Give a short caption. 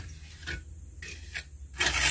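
Mason's trowel scraping mortar onto and off clay bricks and the mortar tray, in a run of short, irregular scrapes and taps.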